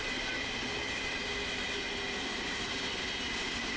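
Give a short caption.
ÖBB passenger trains rolling past on the rails in a steady rumble.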